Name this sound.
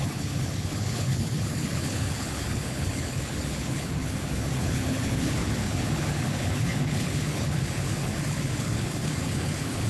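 welding arc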